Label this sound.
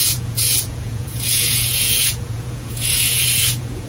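safety razor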